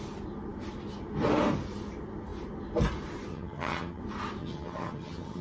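Wooden chopping boards knocked, slid and set down on a kitchen worktop, a few separate soft knocks with one sharper knock about three seconds in, while a cloth wipes the counter.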